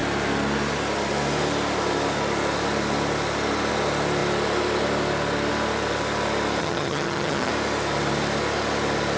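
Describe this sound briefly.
Whites ride-on lawn mower's engine running at a steady, unchanging speed as the mower drives over grass.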